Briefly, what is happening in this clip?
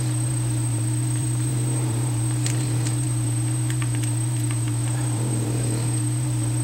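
Steady low electrical hum with a thin high-pitched whine above it, and a few faint clicks scattered through it.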